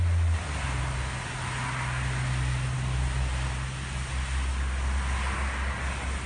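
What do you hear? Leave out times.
Oasis Typhoon touchless car wash running: water jets hissing onto a car under a steady low machinery hum.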